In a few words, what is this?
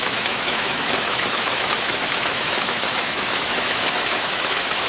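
rain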